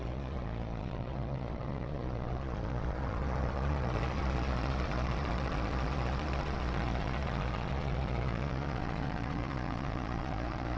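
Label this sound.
tractor engine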